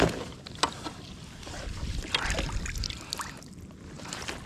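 Water splashing and lapping around a fishing kayak, with a few sharp knocks and clatters of gear being handled aboard; the two loudest knocks come within the first second.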